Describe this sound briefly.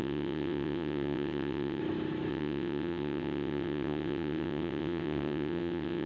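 Motorcycle engine running at a steady cruise, a constant hum with no change in pitch.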